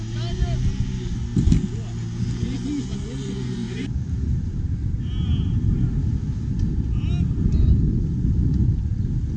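Men's voices outdoors with a sharp knock a little under two seconds in. After an abrupt change about four seconds in, a dense low rumble fills the rest, with a few short high calls over it.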